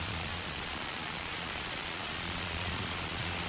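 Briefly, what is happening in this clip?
Heavy rain pouring down in a steady, dense hiss.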